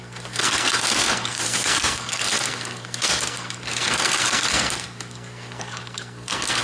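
Large clear plastic bag crinkling in irregular bursts as it is pulled open and handled, with a quieter pause about four and a half seconds in. A steady low hum runs underneath.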